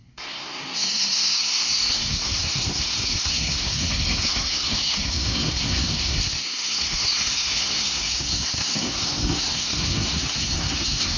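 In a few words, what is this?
machine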